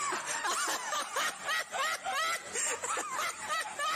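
People laughing hard, in quick repeated bursts of high-pitched giggling.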